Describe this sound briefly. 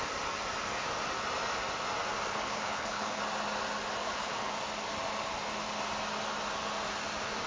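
Powermax85 plasma cutter on a CNC table cutting a straight line across 1/8 inch mild steel: a loud, steady hiss of the arc and air.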